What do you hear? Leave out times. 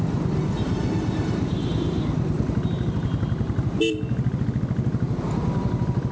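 Royal Enfield Classic 350's single-cylinder engine running steadily under way, with road and wind noise and surrounding traffic.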